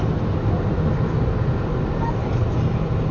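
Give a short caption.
Steady low hum of an Airbus A319's engines at idle, heard inside the passenger cabin, with a few faint ticks.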